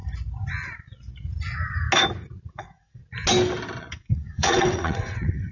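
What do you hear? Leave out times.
A round steel seating block on a diesel engine's dry cylinder liner is struck from above: about seven sharp metallic knocks at uneven intervals, driving the liner down to sit flush in the engine block.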